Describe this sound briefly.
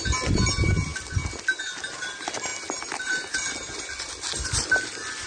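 Bells on a grazing flock of sheep clinking lightly and irregularly, with low rustling underneath.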